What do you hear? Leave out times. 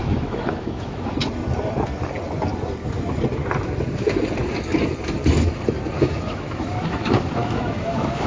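Engines of heavily loaded Toyota Land Cruiser pickups running as they crawl past over a rough, rocky track, with scattered knocks and clicks throughout.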